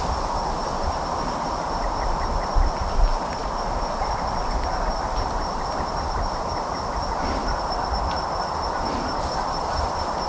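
Insects trilling in the grass and brush: one steady, high, unbroken tone, over a low rumble, with a brief bump about three seconds in.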